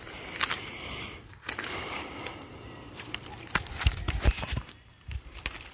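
Hand pruning shears snipping the tips off young mango shoots: several sharp clicks spread out, amid rustling of the leaves. A few dull thumps come around three and a half to four and a half seconds in.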